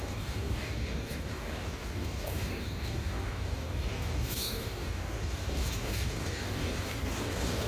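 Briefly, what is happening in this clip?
Double-stack container cars of a long freight train rolling past with a steady heavy rumble and clatter of steel wheels on the rails.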